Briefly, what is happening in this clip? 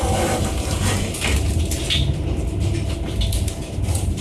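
Masking tape and masking paper being peeled off the edges of a ute tray: irregular crackling rips and paper rustling, over a steady low hum.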